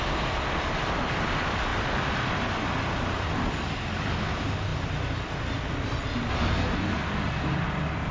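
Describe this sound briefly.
KTM 390 Adventure's single-cylinder engine running steadily under way, under a loud, steady rush of wind and road noise.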